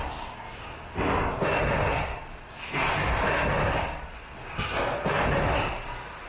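Repeated heavy thuds, one about every two seconds, each trailing off in a short noisy rush: workshop machinery cycling where sheet-metal tissue-box covers are made.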